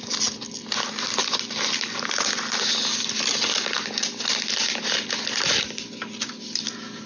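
Thin plastic packaging pouch crinkling and crackling as it is handled and small makeup brushes are pulled out of it, an irregular run of crackles that thins out near the end.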